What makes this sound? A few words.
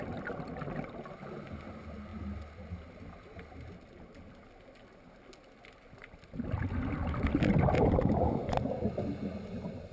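scuba bubbles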